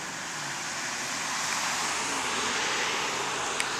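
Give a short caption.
A car passing on the road.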